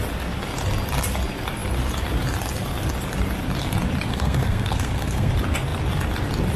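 Busy city street ambience: a steady low rumble of the street with scattered footsteps and small sharp clicks.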